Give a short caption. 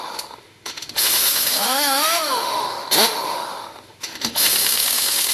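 Pneumatic impact wrench buzzing the lug nuts loose on a semi-truck wheel, one nut after another.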